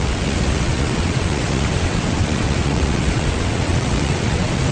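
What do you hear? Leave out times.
Steady, loud, unbroken rushing roar of Niagara Falls' water heard up close.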